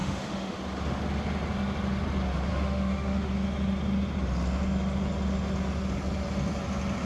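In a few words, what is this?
tractor engine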